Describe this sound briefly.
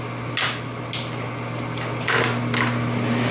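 Wooden fixture parts and tools handled on a workbench: scattered knocks and clacks.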